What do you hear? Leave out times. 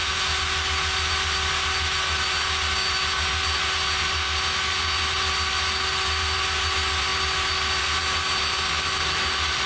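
Ryobi cordless drill spinning a fine wire brush wheel against the live edge of a reclaimed wood board, scrubbing off bark and loose wood fibres: a steady motor whine over a scratchy hiss.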